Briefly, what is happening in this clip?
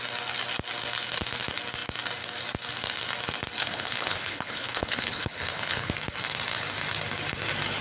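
Stick welding with a 200-amp transformer-type welder: the flux-coated electrode's arc crackles and sputters steadily with dense sharp pops.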